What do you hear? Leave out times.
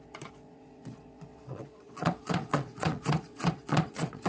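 Chef's knife slicing banana heart on a cutting board.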